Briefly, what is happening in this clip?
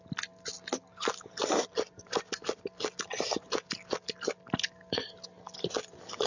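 Close-miked chewing and crunching of food, a quick, irregular run of sharp crunches and wet mouth sounds, over a faint steady hum.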